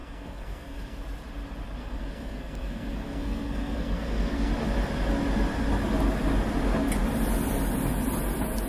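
Voith Maxima diesel-hydraulic locomotive approaching and passing close by, its engine drone and running noise growing steadily louder to a peak about five and a half to eight and a half seconds in. The sound cuts off abruptly near the end, followed by quieter station ambience.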